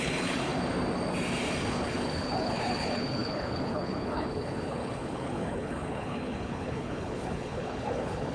berlin main station, hall
recorded nov 16th, 2008.
Berlin, Germany